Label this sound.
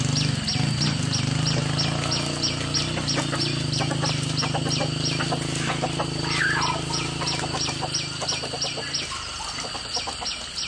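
rooster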